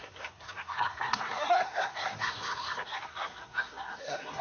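People laughing and chuckling in short, broken bursts, mixed with a little indistinct chatter.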